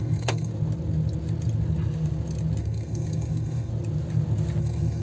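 Steady low rumble and hum inside a moving gondola cabin as it travels up the cable, with one faint tick about half a second in.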